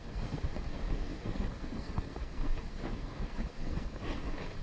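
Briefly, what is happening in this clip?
Mountain bike riding over a dirt singletrack: a steady rumble of tyres on dirt and wind on the microphone, with frequent short clicks and rattles as the bike goes over bumps.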